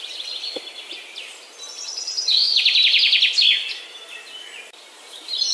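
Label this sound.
bird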